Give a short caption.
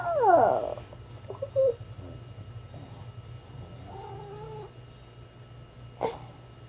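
Domestic cat meowing.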